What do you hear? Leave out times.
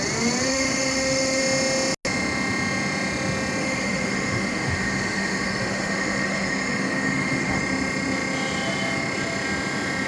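ACE AF15E battery-electric forklift's electric motors whining, the pitch rising and falling as the mast lifts and the truck drives.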